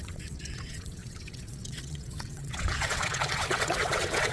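A few faint clicks as a small toy car is picked up, then, about three seconds in, a hand starts swishing and splashing hard in a plastic tub of foamy water to wash it.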